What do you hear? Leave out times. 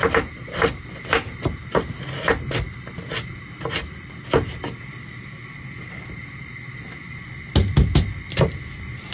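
Kitchen knife chopping vegetables on a wooden cutting board.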